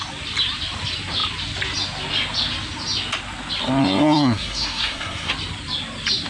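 Small birds chirping over and over in the background. About three and a half seconds in, a single low, drawn-out hum-like call of under a second, the loudest sound.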